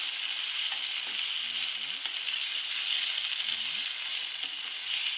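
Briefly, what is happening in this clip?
Wet, freshly washed raw chicken pieces hitting hot oil with onions and green chillies in a pan: a loud sizzle that starts suddenly and slowly dies down, with occasional light knocks of a wooden spatula stirring.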